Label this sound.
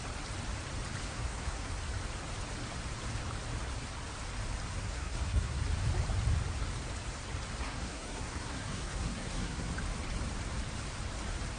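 thunderstorm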